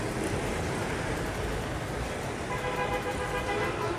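Steady road traffic noise from a nearby street, with a vehicle horn sounding one steady held note for over a second near the end.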